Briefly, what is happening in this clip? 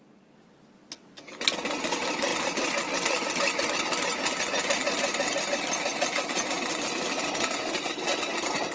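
Small battery-powered hobby motor running a homemade soda-can car, whirring and rattling as it turns the tin-can drive wheel.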